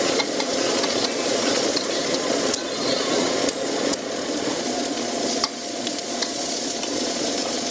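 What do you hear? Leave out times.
Diced chicken, onion, bell peppers and mushrooms sizzling in a stainless steel skillet while being stirred with a wooden spoon. The spoon gives frequent small clicks and scrapes against the pan.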